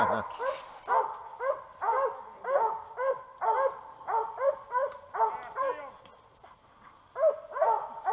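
Squirrel dog barking treed at the base of a tree, a steady run of barks about two a second with a short pause about two-thirds of the way through, the sign of a squirrel up that tree.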